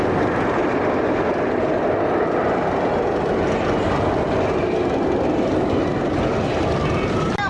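A wooden roller coaster train running along its track: a loud, steady rumble, with riders' voices rising near the end.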